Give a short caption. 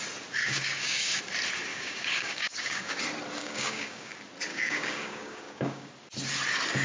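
Cardboard packaging rubbing and scraping in bursts as gloved hands lift a box insert and slide the EarPods' card holder out of its cardboard sleeve.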